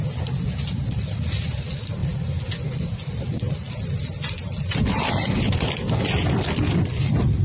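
Fire burning in the open with scattered crackles over a steady low rumble of wind on the microphone; from about four and a half seconds in, louder irregular thumps break in.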